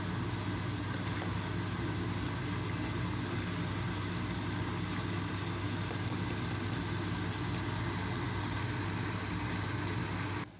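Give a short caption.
Potato sticks deep-frying in a pot of hot oil: a steady sizzle with fine crackle over a low hum.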